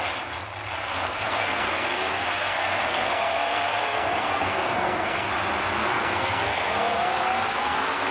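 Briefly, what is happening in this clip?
Several demolition derby trucks' engines revving up and down at once, a continuous mix of overlapping rising and falling engine notes over dense noise.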